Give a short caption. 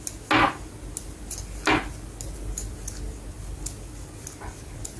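Straight metal knitting needles clicking as stitches are knitted, with now and then a sharper knock of a needle against the wooden table. The taps are scattered and sparse.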